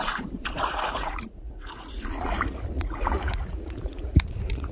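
Footsteps wading through ankle-deep seawater over a reef flat: a slosh with each step, about once a second, then a few small clicks and splashes near the end, over a steady low rumble.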